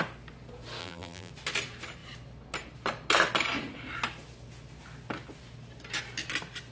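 Metal chopsticks and tableware clinking and clattering on a restaurant table: a string of separate knocks, the loudest cluster about three and a half seconds in, over a steady low hum.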